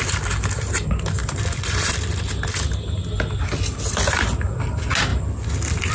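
Paperboard packaging being opened and its inner tray slid out, followed by a plastic bag crinkling in the hands; irregular rustling with a brief sharp click about four and a half seconds in.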